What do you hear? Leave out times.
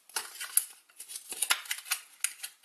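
Foam-board model pieces and a paper strip being handled and fitted together by hand: irregular scraping, rustling and small clicks.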